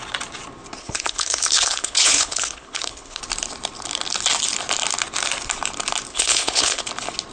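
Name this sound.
card pack wrapper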